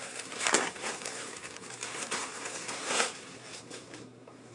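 Clear plastic bag crinkling as it is pulled open and a padded backpack is slid out of it, in a few loud bursts with softer rustling between, dying down about four seconds in.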